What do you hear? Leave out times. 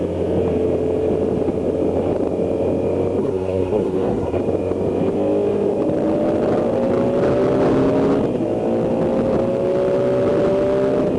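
BMW R1100S's 1085 cc boxer twin engine pulling hard at speed, heard from on board with steady wind rush.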